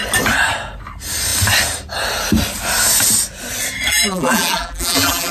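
Heavy breathing and gasps from people eating very spicy kimchi noodles, with light clinks of dishes and cutlery and a single knock on the table about halfway through.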